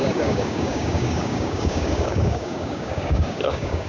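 Wind buffeting the microphone in uneven gusts over the steady wash of ocean surf breaking on rocks.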